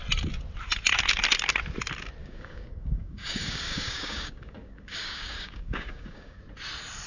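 Aerosol spray-paint can spraying in three hissing bursts, the first starting about three seconds in, the last the longest. Before them comes a couple of seconds of rapid clicking and rattling.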